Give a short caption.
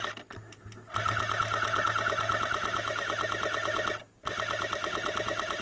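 Airsoft M60 support gun firing long fully automatic bursts, about eleven in all, with a fast, even rattle and a steady mechanical whir.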